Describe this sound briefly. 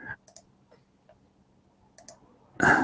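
A man's breath into a close microphone: two short breathy exhales.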